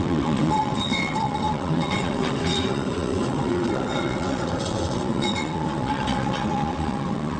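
An Alstom low-floor tram runs past at close range, giving a steady rumble of steel wheels on rail. Short, high-pitched squeals come and go over it, with a few scattered clicks.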